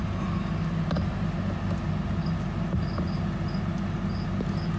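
Steady low hum with a few soft clicks, and a faint high-pitched chirping that repeats about twice a second in the second half.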